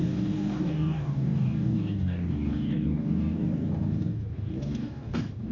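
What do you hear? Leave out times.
Demolition-derby cars' engines and a side-by-side UTV's engine running and revving, the pitch rising and falling several times, with voices over them.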